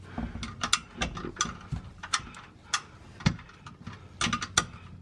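Socket ratchet clicking in short irregular runs as the oil sump drain plug is tightened.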